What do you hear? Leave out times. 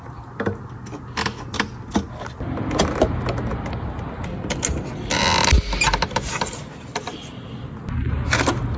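Plastic clicks and small knocks as an LED headlight bulb is worked into a headlight housing's socket and its wiring plug handled.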